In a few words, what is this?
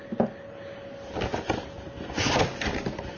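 plastic wrap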